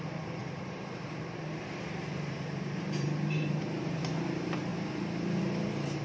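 A few light metallic clinks of hand tools on metal at a scooter's front CVT pulley and crankshaft end, spaced irregularly over a steady low hum.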